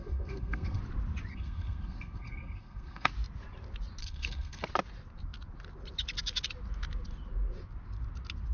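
Sharp clicks and taps of screwdrivers and plastic plug parts being handled while a blue mains hook-up plug is wired onto a cable, the loudest about half a second, three and four and a half seconds in, with a quick rattle of fine ticks a little past halfway. Birds chirp faintly over a steady low rumble.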